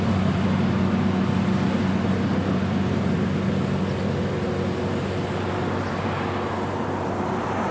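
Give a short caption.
Kenworth logging truck's diesel engine pulling a loaded log trailer uphill, running steadily as it passes.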